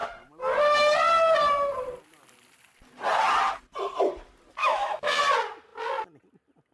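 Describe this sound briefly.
Elephant trumpeting.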